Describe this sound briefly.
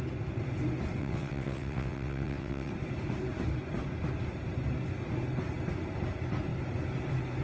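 Loaded bauxite hopper wagons of a freight train rolling past: a steady rumble of steel wheels on the rails, with faint clicks.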